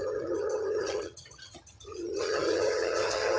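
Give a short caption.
Narrow-gauge steam locomotive's whistle blowing two long blasts, each a steady chord of several tones.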